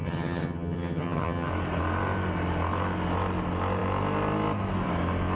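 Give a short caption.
Yamaha Kodiak ATV's single-cylinder four-stroke engine running steadily.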